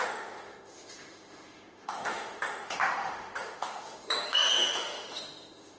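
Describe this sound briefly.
Table tennis ball being hit back and forth in rallies, with quick sharp clicks of ball on rubber bats and on the table. The clicks come in runs, with short pauses between points.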